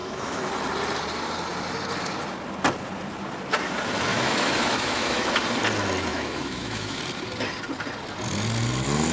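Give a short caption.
Small car engine, a classic Mini, running and revving up as it pulls away.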